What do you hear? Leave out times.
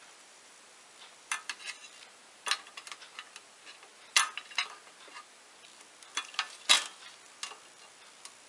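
Multi-tool pliers clicking and tapping against a sheet-metal drive bracket while working at rubber anti-vibration mounts.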